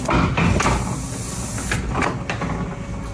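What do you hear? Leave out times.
Chandler & Price platen letterpress running through its print cycle.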